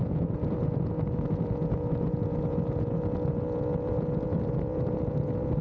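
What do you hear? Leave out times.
Yamaha R1M's crossplane inline-four running through an SC Project exhaust at a steady cruise, over a constant low rush of wind and road noise.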